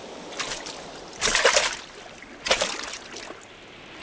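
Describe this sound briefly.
Shallow water sloshing and splashing as people wade and grab at fish.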